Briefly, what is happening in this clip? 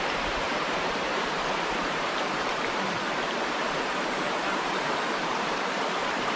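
Shallow stream running over stones.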